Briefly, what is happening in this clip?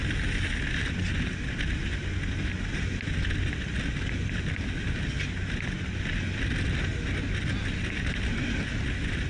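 Steady low drone of a fishing party boat's engine, with wind on the microphone and a few faint clicks.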